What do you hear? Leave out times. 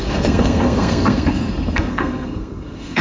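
Kitchen pull-out drawers being opened and closed one after another, rumbling on their runners, with several sharp clicks and knocks as they stop.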